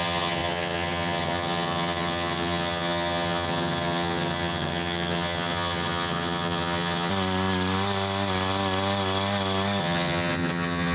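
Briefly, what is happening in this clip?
The small 5-horsepower engine of a Ching Yee CY80 folding rotary cultivator runs steadily at working speed while its ten rotary tines till the soil.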